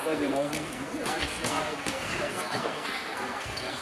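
An indoor football match in a sports hall: the ball knocks off feet and the hard floor a few times, with voices calling over the play.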